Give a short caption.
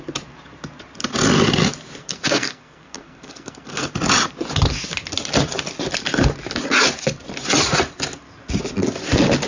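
Cardboard shipping case being opened by hand: tape tearing, cardboard rustling and scraping, with irregular knocks as the hobby boxes are pulled out and stacked.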